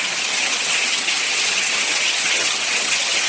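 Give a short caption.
Heavy rain pouring onto a street and pavement, a loud steady hiss that holds without let-up.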